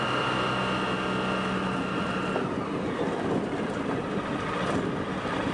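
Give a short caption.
Rotax 912 flat-four engine of a BushCaddy R-80 floatplane running steadily, heard from inside the cockpit.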